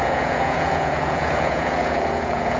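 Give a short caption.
Lada Niva four-cylinder engines revving hard and easing off again and again as the cars churn through deep mud, the pitch climbing and falling.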